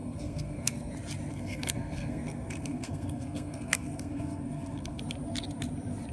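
Crisp clicks and creasing of thin card as a miniature printed paper box is folded by hand, a few sharp clicks spaced about a second apart, over a steady low hum.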